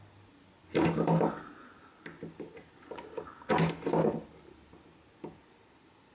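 Handling noise: two short bursts of clicks and knocks, about half a second in and near three and a half seconds in, with a few fainter clicks between and after, as multimeter test probes are pressed and shifted on an ignition coil's terminals.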